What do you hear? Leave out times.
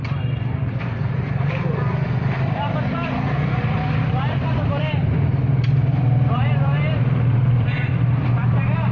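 A steady low engine hum runs throughout, with people talking in the background.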